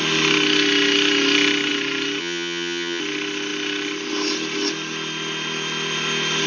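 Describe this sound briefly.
Clarke bench belt-and-disc sander running, sanding a wooden box, with a steady hum whose pitch shifts several times as the work is pressed on and lifted off.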